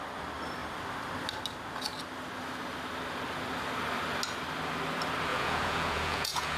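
Steady rushing noise from an aluminium steamer pot heating over a portable gas stove, growing gradually louder. A few light clicks come from a metal spoon scraping sauce out of a ceramic bowl.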